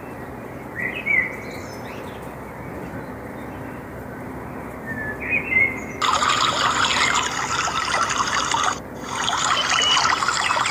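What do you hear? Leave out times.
Birds chirping in short calls, joined for two long spells by trickling, running water that starts and stops abruptly.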